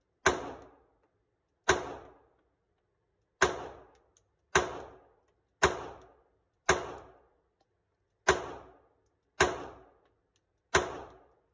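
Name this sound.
pistol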